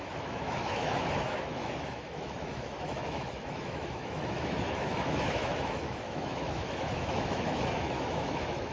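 New Delhi–Ranchi Rajdhani Express's LHB passenger coaches passing at speed close by, making a steady, loud rush of wheels on rails and air.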